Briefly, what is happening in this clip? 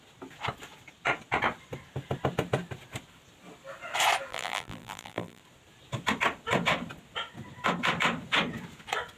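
Hammer driving nails into the wooden formwork boards of a concrete sink. The blows come in bursts of several quick strikes, separated by short pauses.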